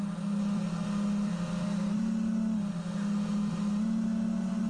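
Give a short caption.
FPV racing quadcopter's brushless motors (Emax 2207 2400 KV) whining steadily in fast forward flight.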